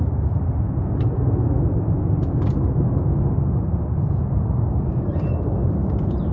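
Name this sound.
outdoor ambience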